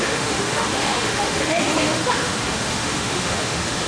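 Steady rushing noise with indistinct background voices of other visitors murmuring over it.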